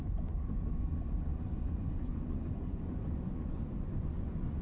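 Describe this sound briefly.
Steady low rumble of a car driving on wet pavement, heard from inside the cabin, with a faint steady whine running through it.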